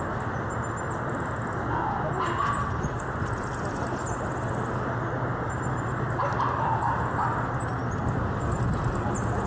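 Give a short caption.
Steady outdoor background hiss with a low hum, over which short high-pitched chirps repeat.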